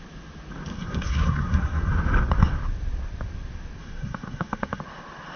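Low rumbling and scraping handling noise as the action camera is moved, loudest about a half to two and a half seconds in, followed by a quick run of about eight sharp clicks.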